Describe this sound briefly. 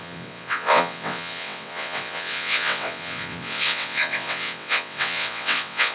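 Hand broom sweeping clipped dog hair off a rubber-topped grooming table: irregular brushing scrapes and sharp knocks and taps.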